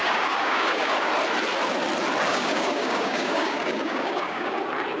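Panavia Tornado jet's engines making a loud, steady rushing noise as it flies a tight, high-g turn overhead, easing slightly near the end.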